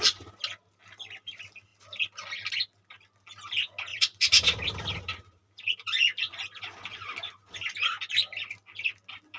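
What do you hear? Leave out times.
Budgerigars chattering and chirping in irregular bursts.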